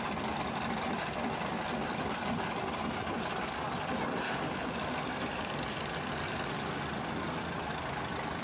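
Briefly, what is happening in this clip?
Car engines idling and burbling at a drag strip, with two sharp knocks.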